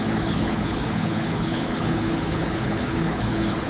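Steady background hum and hiss of a hall's room noise, with a faint low steady drone, as from air conditioning or the sound system.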